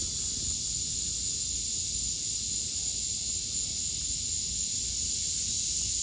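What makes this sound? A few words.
cricket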